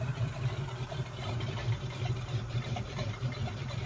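PCM Ford GT40 5.8 HO marine V8 idling steadily with the engine hatch open, a low even hum. It is being run after a new raw water pump impeller went in, to check that the engine now stays cool at idle.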